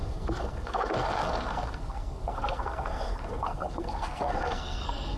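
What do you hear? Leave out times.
A hooked fish splashing and thrashing at the surface of shallow, weedy water in a series of sudden splashes.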